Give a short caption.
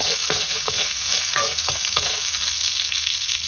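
Chopped garlic sizzling in hot oil in a wok while it fries until golden and crisp.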